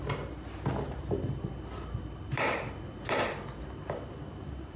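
Kitchen knife slicing a raw potato on a wooden cutting board, the blade knocking on the board at each cut: a few light taps, then two sharp knocks a little under a second apart.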